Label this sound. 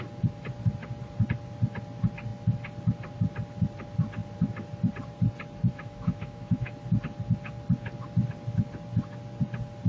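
computer mouse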